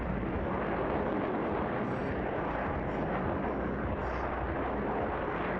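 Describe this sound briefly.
Jet engine noise from Blue Angels F/A-18 Hornet jets flying in formation overhead, a steady heavy rush and rumble.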